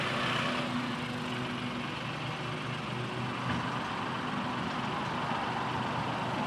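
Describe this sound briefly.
Massey Ferguson 2607 tractor's diesel engine running as the tractor drives across soft mud.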